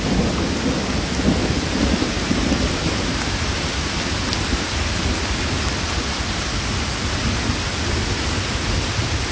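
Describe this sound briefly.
Steady rain hissing over a low rolling thunder rumble.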